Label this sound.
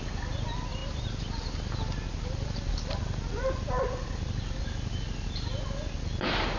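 gunshot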